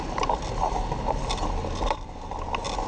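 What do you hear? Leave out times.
Steady rumble of a bicycle ride along a city street, with cars passing on the road alongside. The bike clatters sharply over bumps several times.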